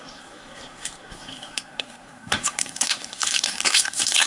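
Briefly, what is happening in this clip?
Plastic wrapper of a hockey card pack being torn open and crinkled.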